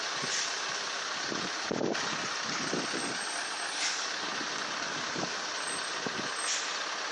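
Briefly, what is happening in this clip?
Heavy truck engines running steadily, heard as an even background rumble and hiss, with a few sharp knocks.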